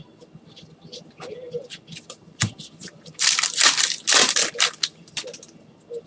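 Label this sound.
pack wrapper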